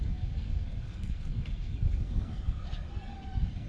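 Wind buffeting the microphone in uneven gusts, with faint bird calls in the background, a few drawn-out, slightly falling notes in the second half.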